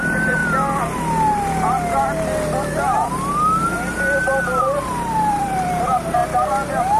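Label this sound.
siren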